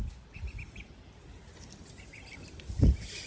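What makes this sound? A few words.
duckling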